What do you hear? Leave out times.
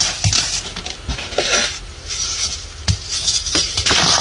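Chunks of hardened baking soda crushed and crumbled between the fingers: an irregular run of crisp crunches and crackles, with bits and powder sifting back onto the pile.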